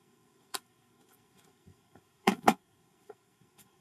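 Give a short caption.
Scattered light knocks, taps and rustles of things being handled while a bed is made and a bedroom tidied.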